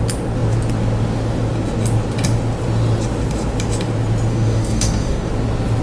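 Scattered light clicks and taps from a hex screwdriver and small screws being handled and fastened into a drone frame, over a steady low hum.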